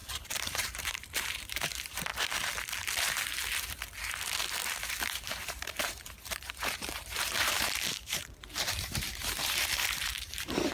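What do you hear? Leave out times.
Dry corn husks and leaf litter crackling and rustling as gloved hands rummage through them and peel husks off leftover ears.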